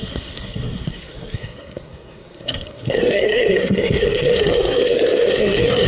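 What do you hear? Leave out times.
Underwater noise picked up by a camera on a steel anchor's chain as it is dragged across a muddy seabed: a steady hum with scattered low knocks and scraping.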